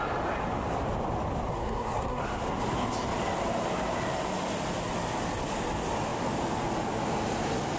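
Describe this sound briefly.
Toei Shinjuku Line subway train running into the underground station: a constant wheel-and-rail rumble.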